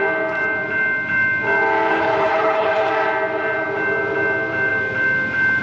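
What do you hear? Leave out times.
Amtrak P42DC diesel locomotive sounding its horn in a series of blasts as it approaches, over a bell ringing steadily.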